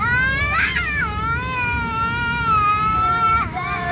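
A child's high-pitched voice holding one long wailing note for about three and a half seconds. It rises at first, then holds nearly level, and a short second call follows near the end.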